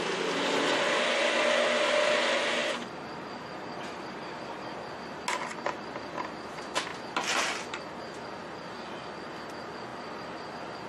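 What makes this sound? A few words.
milling machine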